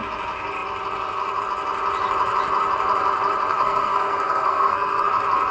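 Electric stainless-steel home oil press running steadily while it presses almonds into oil: a continuous motor hum with several steady tones.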